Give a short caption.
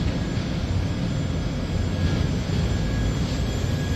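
Steady low rumble of a busy railway station and building site.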